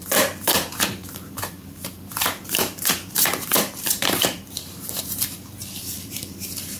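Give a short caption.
A tarot deck being shuffled and handled.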